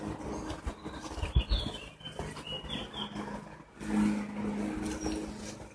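Footsteps on a dirt forest path with uneven knocks from the hand-held camera, and a few short bird chirps about one to three seconds in. A low hum comes and goes underneath.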